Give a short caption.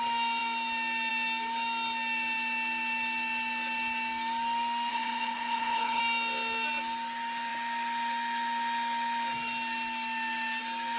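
Flex-shaft rotary tool running at a steady high whine, its small cone-shaped diamond bit grinding into wood. The grinding comes and goes as the bit is pressed to the wood and lifted off.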